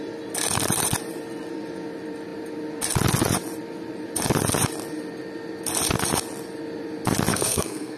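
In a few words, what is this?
welding arc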